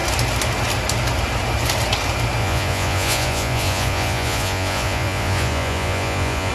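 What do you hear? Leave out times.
Steady hiss of a gas burner under a skillet of simmering risotto, with scattered small clicks and pops as a wooden spoon stirs kale and chicken into it.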